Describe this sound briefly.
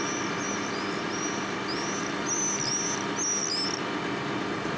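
CAT 330F excavator working under load with its drum attachment grinding concrete foundations: a dense, rasping grind over the engine with a wavering tone.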